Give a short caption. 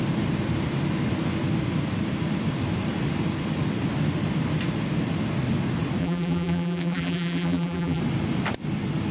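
Steady cabin noise inside a Boeing 777-300ER in flight: an even, low rumble of the engines and the airflow over the fuselage.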